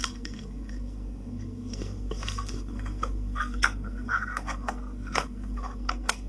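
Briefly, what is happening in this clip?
Small plastic toy pots, clear plastic lids and a toy spoon clicking and clattering as they are handled and set on a plastic toy stove: scattered light knocks and taps over a steady low hum.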